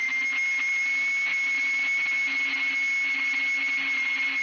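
Super Star electric blender running at a steady speed, blending mint leaves into a tamarind and date drink, its motor giving one steady high whine over a loud whirring.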